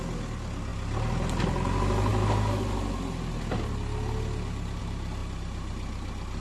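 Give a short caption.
JCB backhoe loader's diesel engine running close by.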